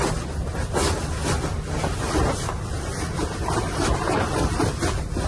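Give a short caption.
Bed linen rustling and pillows being handled and shaken, with scattered soft thumps.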